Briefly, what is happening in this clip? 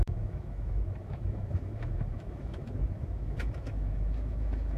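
Peugeot 806 2.1-litre turbodiesel engine running at about 1000 rpm, heard from inside the cabin as a steady low rumble.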